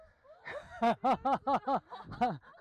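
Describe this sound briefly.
Golfers crying out and laughing as a putt drops into the hole: a short rising cry and a breathy shout.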